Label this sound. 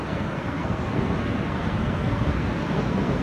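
ocean waves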